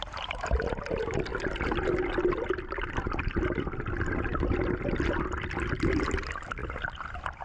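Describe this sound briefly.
Waterfall and stream water running loud and steady.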